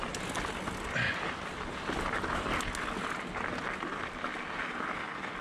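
Mountain bike rolling along a dry dirt and rock trail: steady tyre noise with small knocks and rattles from the bike over the bumps, and a louder knock about a second in.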